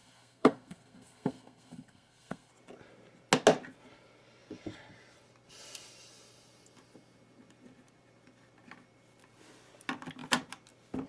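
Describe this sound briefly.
Hard plastic clicks, knocks and rattles from a screwdriver-bit set's plastic case being opened, rummaged through and shut, with rustling between the sharper clicks.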